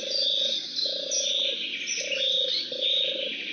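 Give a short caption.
Birds singing in a wild recording.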